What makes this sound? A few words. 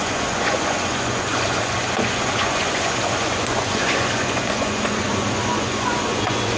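hum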